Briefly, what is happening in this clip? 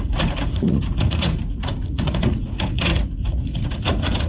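Irregular clicks, clacks and knocks of the HP LaserJet printer's plastic rear door and covers being handled and fitted into place, with a screwdriver set down on the bench.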